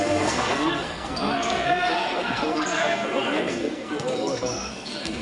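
A handball bouncing on a wooden sports-hall court under several people's voices calling out, with the echo of a large hall.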